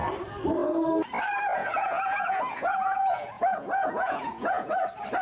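A dog barking in quick, high-pitched yaps, about three a second, starting about a second in.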